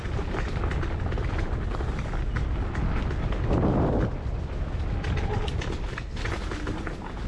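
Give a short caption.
MS Energy X10 electric scooter rattling and jolting over a rough dirt forest track, with heavy wind rumble on the microphone and a few harder knocks from bumps.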